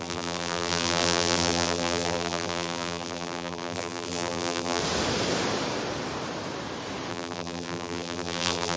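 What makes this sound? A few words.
ocean waves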